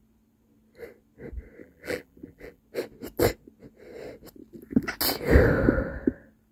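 A man's stifled sneezes. A run of short, sharp catches of breath leads into one longer, louder muffled sneeze about five and a half seconds in, and a short stifled sneeze follows near the end.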